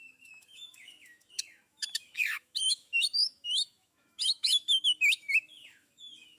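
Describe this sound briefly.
Oriental magpie-robin (kacer) singing: bursts of rapid, varied whistled phrases with short pauses between, broken by a few harsh, scratchy notes.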